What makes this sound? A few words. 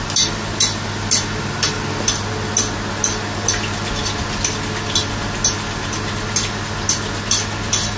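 utensils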